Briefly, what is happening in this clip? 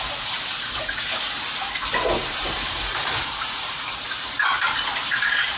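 Kidney beans and peas simmering on low heat in a soy-sauce braising liquid in a nonstick pan, the liquid bubbling with a soft hiss as it reduces to a glaze.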